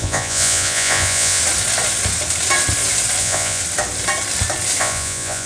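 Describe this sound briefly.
Shallots, dried red chillies and curry leaves sizzling in hot coconut oil in a stainless steel pan, with a metal spoon scraping and clicking against the pan as they are stirred.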